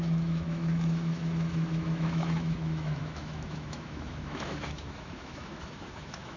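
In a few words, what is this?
speedboat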